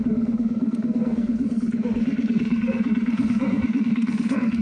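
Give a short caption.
ER9T electric multiple unit standing at the platform with its on-board auxiliary machinery running: a steady low hum with a fast pulsing to it and a few faint ticks.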